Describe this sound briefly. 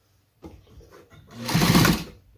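Vintage New Home SKY electric sewing machine stitching through thick leather.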